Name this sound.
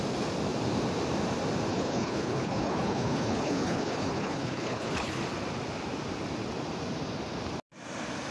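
surf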